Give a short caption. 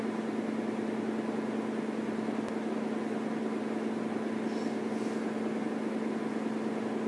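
A steady, even hum with a low hiss underneath.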